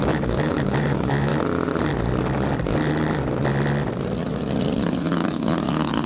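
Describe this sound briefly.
Petrol engine of a large RC model Piper L-4 Grasshopper running with its propeller spinning, its speed rising and falling now and then as it is throttled.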